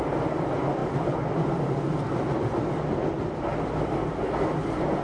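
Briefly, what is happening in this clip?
Running noise of an Osaka Metro 66 series train heard from inside the car: a steady rumble of wheels on rail with a few faint clicks. It is running slowly under a speed restriction after heavy rain.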